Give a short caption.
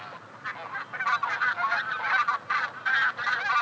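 A flock of taiga bean geese calling, many honking calls overlapping.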